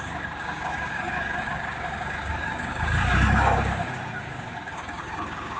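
Mobile crane's engine running steadily, swelling louder for about a second around three seconds in.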